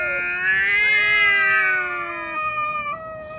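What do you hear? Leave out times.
Two cats yowling at each other in a face-off: long, drawn-out, wavering threat calls that overlap at times.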